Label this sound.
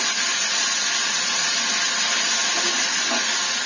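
frying food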